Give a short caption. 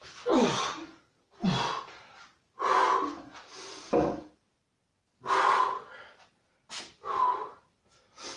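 A man breathing hard and gasping after a set of high-repetition dumbbell biceps curls.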